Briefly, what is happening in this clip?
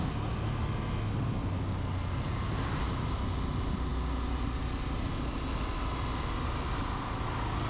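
Low-displacement motorcycle engine running under way.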